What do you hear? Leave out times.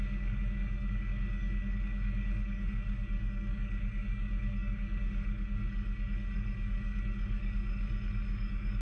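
Bell 206A JetRanger helicopter in flight, heard inside the cabin: a steady heavy low drone with a fast beat from the main rotor and turboshaft engine, and a steady high whine over it.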